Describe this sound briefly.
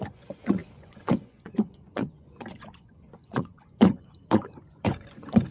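A small rowboat sitting on wind-driven chop.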